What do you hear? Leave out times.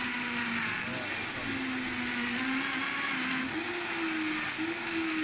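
Vitamix Vita-Prep 3 commercial blender running loud, blending fruit, carrot and ice cubes into juice.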